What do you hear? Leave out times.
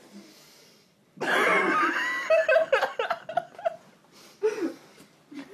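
A person laughing hard.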